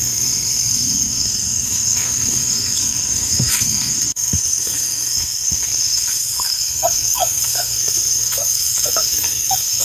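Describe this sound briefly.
Hound puppy whining.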